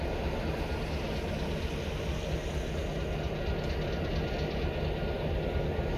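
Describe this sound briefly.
Distant CN diesel freight locomotive running steadily, a low rumble with a steady hum.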